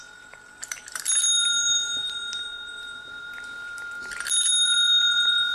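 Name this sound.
service bell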